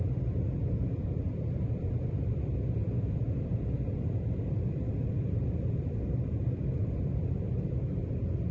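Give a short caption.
Jet airliner's engines running at takeoff thrust during the takeoff roll, heard from inside the passenger cabin: a loud, steady low rumble.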